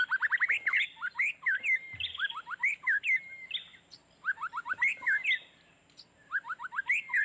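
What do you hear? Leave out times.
Several wild birds chirping and singing, with quick varied chirps and fast trills.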